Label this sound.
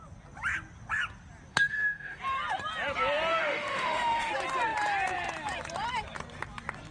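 baseball bat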